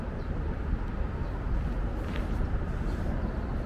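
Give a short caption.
Wind on the microphone at an open waterfront: a steady low rumble that rises and falls unevenly.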